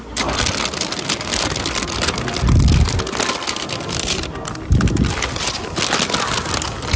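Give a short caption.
Clear cellophane sleeves around potted orchids crinkling and rustling as a hand pushes between them to pull one plant out.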